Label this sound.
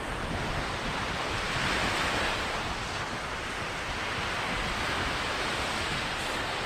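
ocean waves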